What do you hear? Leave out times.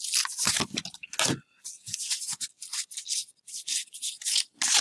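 Pokémon trading cards being flipped through and slid past one another by hand: soft, irregular scuffs and flicks.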